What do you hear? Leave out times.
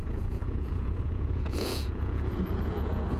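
Yamaha XJ900 Diversion's air-cooled inline-four running steadily while riding along.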